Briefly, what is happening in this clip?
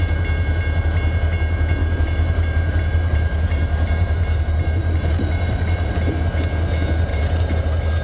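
CN diesel freight locomotives passing close by under power, engines running with a heavy, steady low rumble.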